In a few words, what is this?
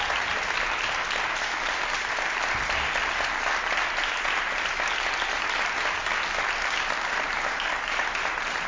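audience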